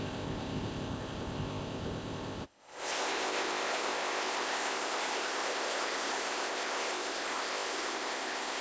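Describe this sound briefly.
Flood-swollen creek rushing over rocks and ledges in rapids, a loud, steady rush of water.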